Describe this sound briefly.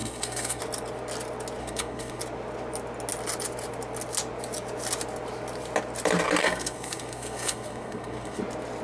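Aluminium foil crinkling and rustling as hands trim and press it around a model, with small snips of scissors. The clicks and rustles are scattered.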